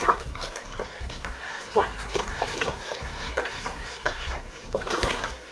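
A plastic paddle stirring fruit must in a plastic fermenting bucket: the liquid and crushed blackberries and rhubarb slosh and swirl irregularly. The paddle now and then knocks and scrapes against the bucket's sides.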